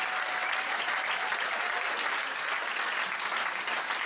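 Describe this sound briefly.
Comedy club audience applauding steadily, a dense patter of many hands clapping.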